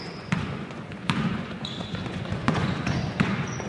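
Basketball bouncing on a hardwood gym floor as it is dribbled, about five irregularly spaced bounces, with brief sneaker squeaks on the floor near the start, about two seconds in and near the end.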